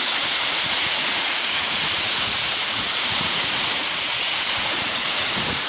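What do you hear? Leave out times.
Small waves breaking and washing up a sandy lake shore.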